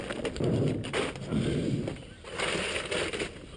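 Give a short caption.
Plastic tarp rustling and crinkling in irregular bursts as it is unfolded and spread out, with a few sharp crackles.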